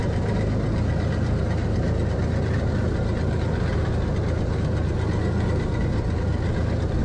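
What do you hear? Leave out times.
Tractor engine running steadily while working a trailed winged reaper through standing grain, the sickle bar cutting and the rotating sweep arms turning, with a steady low engine drone that never lets up.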